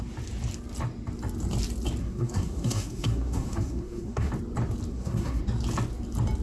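Bare fingers mashing and mixing boiled broccoli with raw onion and mustard oil on a ceramic plate: soft, irregular taps and rubbing of fingertips against the plate.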